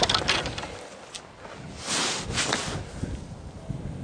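A golf iron striking the ball once on an approach shot: a single sharp click about two-thirds of the way through, just after a soft rush of the swing.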